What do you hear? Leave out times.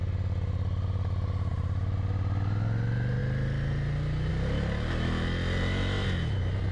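Ducati Scrambler Café Racer's air-cooled L-twin under way through a Termignoni slip-on exhaust with its baffles removed.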